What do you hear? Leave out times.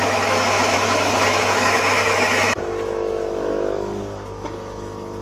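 Philips EP2200 bean-to-cup espresso machine starting a coffee.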